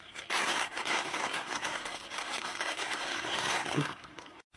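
Dry leaf litter rustling and crackling as hands dig through it and pull mushrooms from the forest floor, with a brief dropout near the end.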